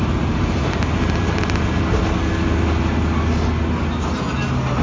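Matsuura Railway MR-600 diesel railcar under way, heard from inside the car: a steady diesel engine drone over rolling rail noise, with a brief click from the wheels about halfway through and a change in the engine note near the end.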